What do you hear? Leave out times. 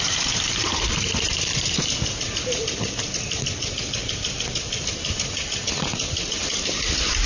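Irrigation impact sprinkler ticking in a fast, even rhythm over the hiss of its water spray.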